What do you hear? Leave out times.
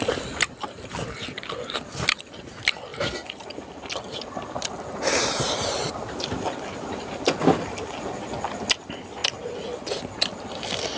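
Close-miked eating sounds: a mouthful of smoked pork and rice being chewed with wet lip smacks and many sharp mouth clicks, along with fingers squeezing rice.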